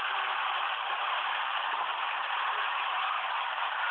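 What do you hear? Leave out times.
Side-loading garbage truck running while its automated arm empties and picks up wheelie bins.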